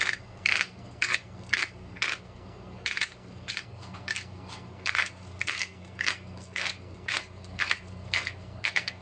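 Hand pepper mill grinding black peppercorns over a pot of soup, a rapid series of short crunchy twists about twice a second.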